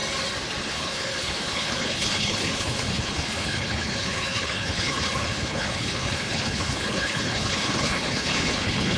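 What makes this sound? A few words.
freight train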